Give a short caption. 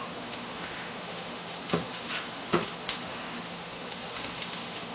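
Egg omelette mixture with vegetables sizzling steadily in a frying pan.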